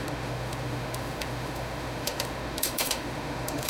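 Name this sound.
carburetor linkage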